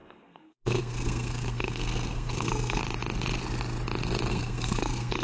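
A Manx cat purring steadily close to the microphone, starting abruptly about half a second in after a short silence, with a low hum and a crackly texture.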